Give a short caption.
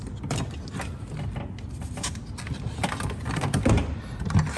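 Scattered clicks and knocks of hands working in an engine bay, unplugging wiring connectors and shifting the intake manifold.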